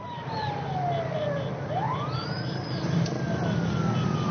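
An emergency-vehicle siren wailing over a low engine rumble. Its pitch falls slowly for about two seconds, sweeps back up, then falls slowly again.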